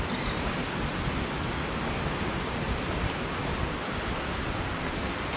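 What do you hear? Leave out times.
Steady rushing outdoor ambience with a few faint, short high chirps of birds scattered through it.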